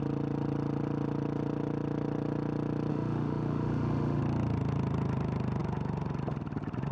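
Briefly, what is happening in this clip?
Single-cylinder engine of a 2021 Husqvarna 701 Supermoto running through its Wings aftermarket exhaust at a steady cruise.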